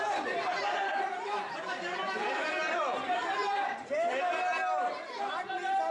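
Several people talking at once, their voices overlapping, with one man speaking into a microphone.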